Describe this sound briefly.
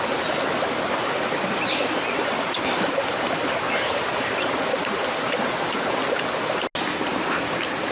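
Steady rush of a forest stream running over rocks, with a few soft low knocks and scattered light clicks.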